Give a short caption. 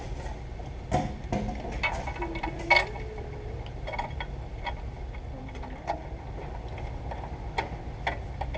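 Light metallic clicking and ticking of a socket and extension turning a clutch pressure plate's bolts by hand, in quick runs, over a steady low hum.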